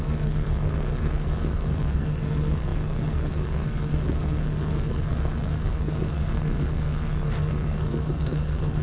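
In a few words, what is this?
hum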